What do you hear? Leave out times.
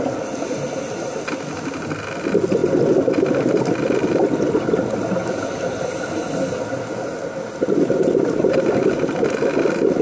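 Scuba diver breathing through a regulator, heard through an underwater camera housing.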